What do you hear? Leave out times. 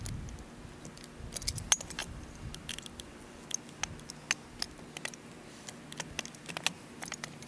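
Scattered sharp clicks and light rattles from a PVC pipe cutter being handled against PVC irrigation pipe.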